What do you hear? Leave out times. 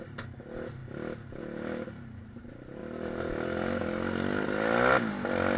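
Stomp KZR 140cc pit bike's four-stroke single-cylinder engine under way.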